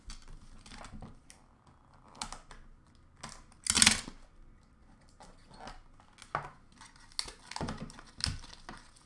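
Hands handling foil-wrapped hockey card packs and cards: crinkling and tearing of the foil wrapper, with scattered light rustles and clicks. The loudest is a short burst of crinkling about three and a half seconds in.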